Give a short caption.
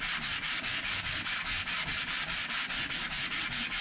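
Ducati belt-drive engine oil pump cover being lapped back and forth on wet 400-grit emery paper over a flat tool-steel plate.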